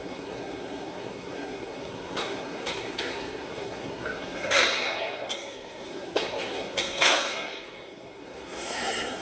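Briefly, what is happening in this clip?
Steel barbell and iron weight plates knocking against a squat rack: a few separate sharp metal clanks spread out over the time, one with a short ring after it.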